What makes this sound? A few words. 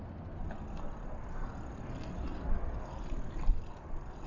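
wind noise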